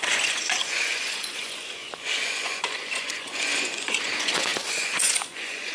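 Bicycle rear-hub freewheel ticking in spells as dirt-jump bikes coast past, with a few sharp knocks.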